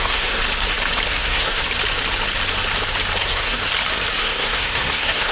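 Spring-fed garden stream water running steadily down from one pool to the next.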